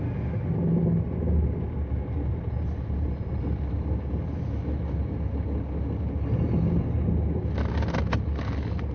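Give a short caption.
Caterpillar C13 ACERT diesel engine of a NABI 40-SFW transit bus running with a steady low drone, heard from inside the bus.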